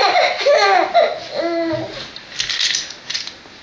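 Baby laughing in a run of quick, high-pitched bursts, then a longer held note, followed by a few short clicks as the laughter dies down near the end.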